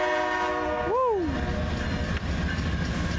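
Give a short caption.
Amtrak P42 locomotive #193's hybrid K5LA air horn sounding its chord in a series of blasts as the train approaches, over the locomotive's low rumble and wheels on the rails.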